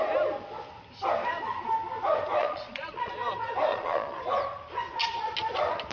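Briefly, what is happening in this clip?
A young pit bull yipping and whining excitedly in play, a near-continuous string of pitched cries that waver up and down, with a few sharp knocks in between.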